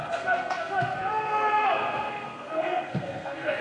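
Football players shouting to each other on the pitch, with a few thuds of the ball being kicked; the loudest thud comes about three seconds in.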